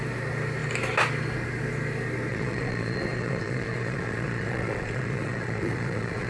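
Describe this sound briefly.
Aluminium extrusion enclosure parts and loose screws being handled and fitted together: a steady low hum with a single click.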